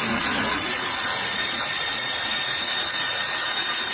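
Milwaukee cordless power tool running steadily in reverse, spinning out 18 mm brake caliper bolts.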